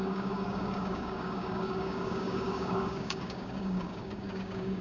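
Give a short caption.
Ford Ranger ute driving, heard from inside the cab: a steady engine and road drone with a constant low hum.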